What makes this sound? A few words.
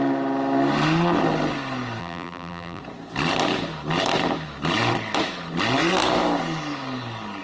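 car engine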